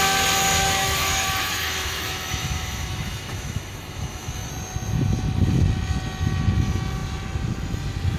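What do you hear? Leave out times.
Align T-Rex 500 electric radio-controlled helicopter flying, a steady high whine of its motor and gears over the buzz of the rotor blades, with the pitch gliding as it manoeuvres.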